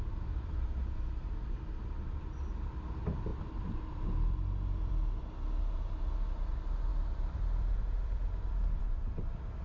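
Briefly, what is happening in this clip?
City street traffic in slow-moving congestion: a steady low rumble of engines and tyres.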